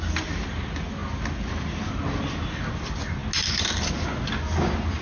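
Small clicks of a screwdriver and printer parts being handled, then one sharp clack with a brief rattle about three seconds in, as the plastic scanner top of an HP LaserJet M135a printer is freed and lifted.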